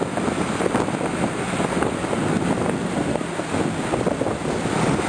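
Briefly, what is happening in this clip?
Army 6x6 truck's diesel engine running as it drives up the ramp onto a beached landing catamaran, with heavy wind on the microphone.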